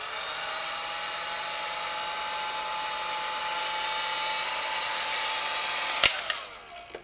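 Handheld heat gun's fan motor running with a steady whine while shrinking heat-shrink tubing over a soldered joint. Its pitch rises as it comes up to speed at the start, and about five and a half seconds in it is switched off with a click and winds down.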